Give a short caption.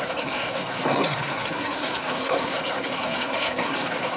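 A spatula stirring and scraping a fish curry in a kadai, with a few sharp knocks of the spatula against the pan.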